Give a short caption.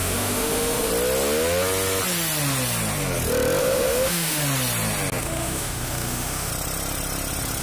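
TVS Apache RTR motorcycle's single-cylinder four-stroke engine idling with its carburettor intake open.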